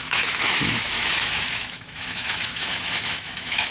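Clear plastic bag and bubble wrap rustling and crinkling as they are handled around a heavy wrapped object, with a few sharp crackles in the first second or so.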